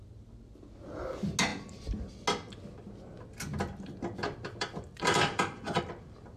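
Hand ratchet wrench clicking in short irregular spurts as a bolt is tightened on the washer's tub mounting, with a few sharper metal knocks; it starts about a second in.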